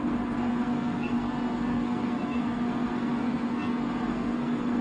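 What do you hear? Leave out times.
Forge Force induction heater running under load, heating a 16 mm steel bar red-hot in its flexible coil.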